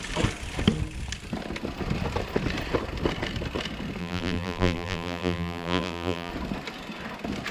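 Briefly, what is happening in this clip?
Mountain bike riding fast down a dirt and rock trail: tyres rolling and crunching over the ground with a steady rumble, and the bike rattling and clicking over rocks and roots many times, with a few sharper knocks.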